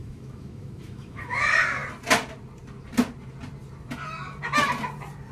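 Two short animal calls, about three seconds apart, with two sharp clicks between them.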